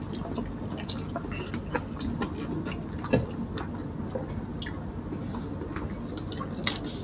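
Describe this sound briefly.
Close-miked eating sounds: two people chewing soft pork, rice and vegetables eaten by hand, with scattered small wet clicks and lip smacks.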